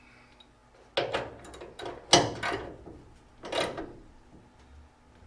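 A wrench clinking and scraping on the hood hinge's 9/16 bolt as it is tightened: four short bursts of metal clatter, the loudest about two seconds in.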